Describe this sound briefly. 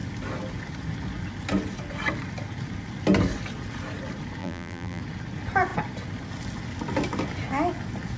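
Wok of chicken, broccoli and oyster sauce sizzling over high heat.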